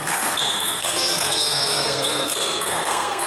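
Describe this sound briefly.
Table tennis ball rally: many short, high pings as the celluloid ball strikes the table and bats, irregularly spaced and ringing briefly, over voices in the background.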